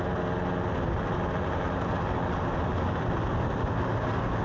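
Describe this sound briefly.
Motorcycle engine running under way.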